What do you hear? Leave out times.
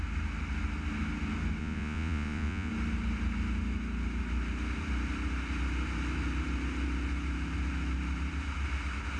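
Race car's engine running hard at speed, its pitch climbing and dropping several times as the car accelerates and eases off, over a heavy low rumble of road and wind noise.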